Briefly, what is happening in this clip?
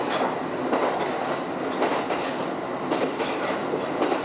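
Kiha 127 diesel railcar running at speed, heard from inside the passenger cabin: a steady running rumble and drone, with wheels clicking over rail joints throughout.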